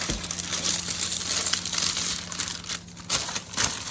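Clear plastic bag crinkling and rustling as it is handled around a cardboard collectible box, with a low thump about a third of a second in.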